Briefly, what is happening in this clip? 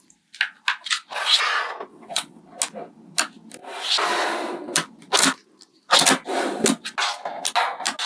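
Small magnetic balls clicking as they snap together one after another, with stretches of rattling clatter as rows of balls are slid and pressed into place.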